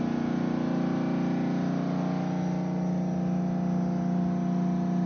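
Detroit Diesel 12V71 two-stroke V12 diesel engine of a 425 kW generator set, running steadily at its governed 1800 rpm with no electrical load, a steady drone.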